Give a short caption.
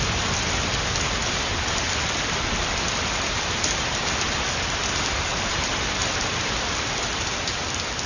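Steady rain-like hiss with scattered fine ticks of drops.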